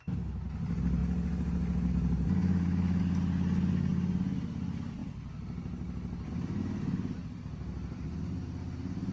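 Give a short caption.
Polaris Sportsman 850 ATV engine starting up suddenly and running.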